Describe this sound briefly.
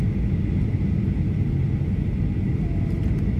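Steady cabin roar inside a Boeing 737-800 on its descent to land: the low rush of its CFM56-7B jet engines and the air over the fuselage, with a thin, steady high whine above it.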